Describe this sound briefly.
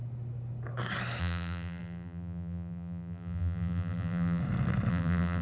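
A man snoring in his sleep: three slow, breathy snores, with a steady low hum underneath.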